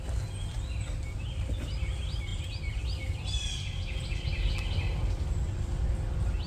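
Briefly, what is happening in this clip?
Songbirds singing outdoors, short chirping phrases repeating throughout over a steady low outdoor rumble.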